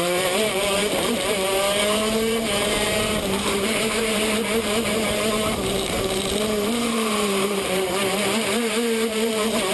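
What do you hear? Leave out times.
Shifter kart's two-stroke engine running hard on a lap.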